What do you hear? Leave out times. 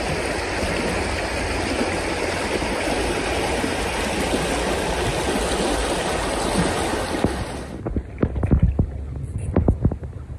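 Steady rush of a small stream's current flowing over a riffle.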